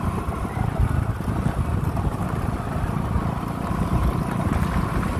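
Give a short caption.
An engine running steadily: a low rumble with a faint, steady whine over it.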